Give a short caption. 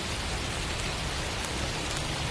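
Steady rain falling, an even hiss of many drops.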